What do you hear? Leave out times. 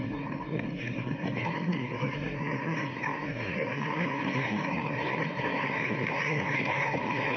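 Muffled underwater churning and bubbling of a swimmer's strokes and kicks, heard through a submerged camera.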